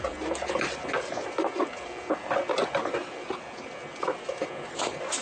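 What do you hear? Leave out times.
Gloved hands wiping brake fluid off a motorcycle's rear brake caliper and bleeder valve with a rag: faint, irregular rustling with many small clicks.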